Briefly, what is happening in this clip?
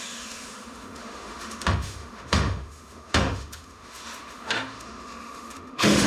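Power drill working at the door hinge bolts.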